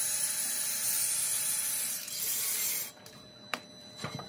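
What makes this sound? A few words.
angle grinder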